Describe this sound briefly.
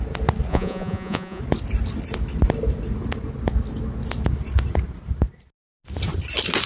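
Bangles on a woman's wrists jingling and clinking in small bursts, with scattered light clicks, as her hands work over a metal basin of water.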